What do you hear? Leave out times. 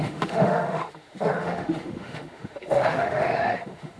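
Black Labrador retriever growling and grumbling in four long bursts, a tantrum in protest at being made to come out of the water.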